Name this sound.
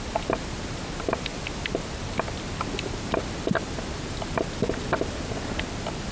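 underwater clicks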